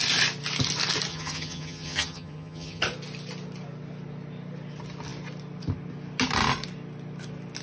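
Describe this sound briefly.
Kitchen handling noises: scattered clinks and knocks of a chef's knife against a metal sheet pan, and the rustle and crackle of a red onion's papery outer skin being handled, over a steady low hum.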